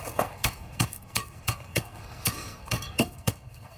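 A 10-by-10-inch hand tamper pounding down the pea-gravel base, about eleven sharp, uneven strikes at roughly three a second, some with a short ring after them.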